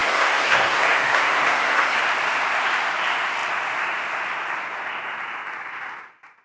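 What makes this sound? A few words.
applause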